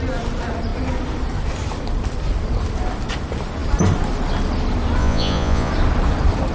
Bucharest WLD 2011
North Railway Station.Matache Market. Popa Tatu Str. Cismigiu Park.